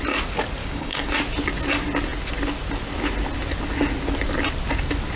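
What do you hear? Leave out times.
Close-up chewing of a salami-and-ham sub sandwich.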